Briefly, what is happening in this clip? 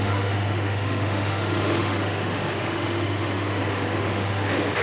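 Ginger-processing machinery running with a steady low hum over a noisy background.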